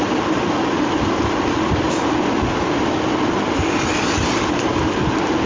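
Steady whirring hum, with a soft scraping hiss about three and a half seconds in as the blade of a sliding paper trimmer cuts across a sheet of notebook paper.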